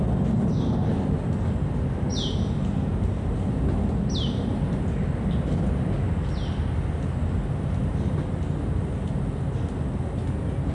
Soundscapes > Nature
Neighbourhood ambient
Neigbourhood Ambient with cars,motorcycles,birds chirping, Recorded using zoom f6 And Bp 4025 mic from audio technica
background, ambience, background-sound, ambient, ambiance, soundscape, atmosphere, general-noise